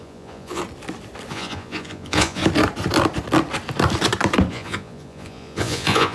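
Cardboard shipping box being opened by hand: scattered crackling and tearing of cardboard and packing tape, in short clusters with pauses between, and a few sharper clicks near the end.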